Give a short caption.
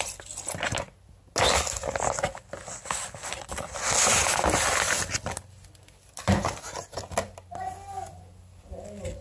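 Crinkling and rustling of plastic-and-card hair-extension packages being handled.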